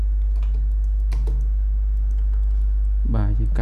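Scattered clicks of a computer keyboard and mouse over a steady low hum, with a man's voice starting near the end.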